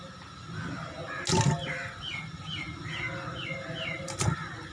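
A bird chirping a run of about six short, falling chirps, roughly two a second. A sharp knock comes about one and a half seconds in and another near the end, as pieces of fish are set into a steel cooking pot.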